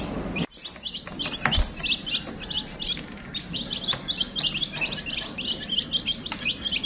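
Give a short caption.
Chicks peeping.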